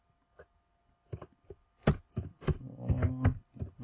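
Typing on a computer keyboard: a few scattered keystrokes, then a quick run of keystrokes from about two seconds in.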